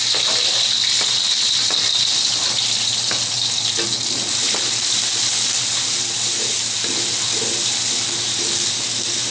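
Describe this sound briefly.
Chopped shallots, garlic and chilies sizzling in hot oil in a wok as they sauté, with a steady hiss, stirred now and then with a wooden spatula.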